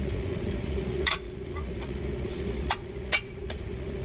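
Steel sonde-housing cover on a directional drill head being fitted in place: a metal clunk about a second in, then three sharp metal knocks close together near the end, over a steady background hum.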